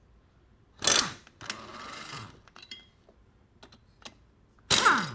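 Air-powered wrench run in bursts to remove the top engine mount bracket bolts. There is a loud burst about a second in, a quieter run just after, a few light metal clicks, and a second loud burst near the end that winds down in pitch.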